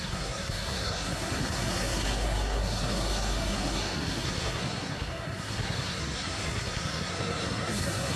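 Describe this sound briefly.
Engine of a walk-behind cultivator running steadily at idle.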